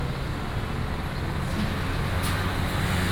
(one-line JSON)
{"title": "Guangming St., Xindian Dist., New Taipei City - Walking on the road", "date": "2015-07-25 18:04:00", "description": "From the main road to the small street, Various shops, traffic sound", "latitude": "24.96", "longitude": "121.54", "altitude": "29", "timezone": "Asia/Taipei"}